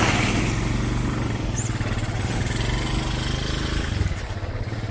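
Small motorcycle engine running steadily while riding along, heard from the back seat.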